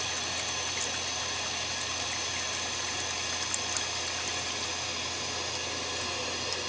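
Toilet tank refilling: water running steadily through a new plastic float-and-rod ballcock fill valve as the level nears the fill line.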